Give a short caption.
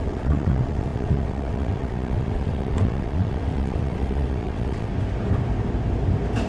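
Gateway Arch tram capsule travelling up its track inside the arch leg: a steady low rumble.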